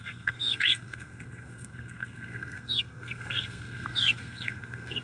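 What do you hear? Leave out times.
Several backyard hens clucking softly with short falling chirps as they peck at food.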